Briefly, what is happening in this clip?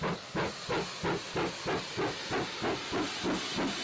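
GWR Large Prairie 2-6-2T steam tank locomotive No. 4110 pulling a train.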